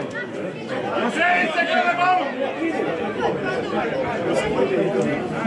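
Several men's voices talking and calling over one another, none of the words clear.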